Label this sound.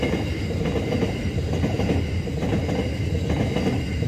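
freight train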